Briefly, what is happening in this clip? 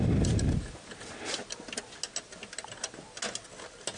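Irregular light metal clicks and ticks as a short cylinder-head bolt is wiggled and turned by hand to start its thread through the Renault Logan's cylinder head into the engine block, with a few dull knocks in between.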